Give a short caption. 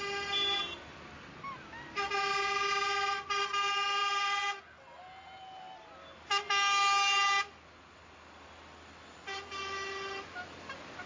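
Tractor horns tooting over the low rumble of running engines.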